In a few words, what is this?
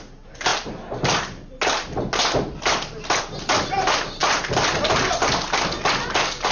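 wrestling match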